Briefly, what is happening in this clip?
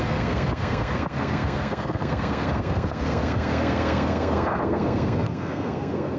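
Motorcycle riding along a road, wind rushing over the action camera's microphone over the engine's steady running.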